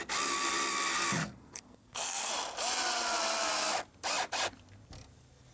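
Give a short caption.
Power drill driving screws through weather stripping into a door frame, run in about eight short bursts of the trigger with a motor whine that rises as some bursts start. The screws are only being tacked in loosely before final tightening.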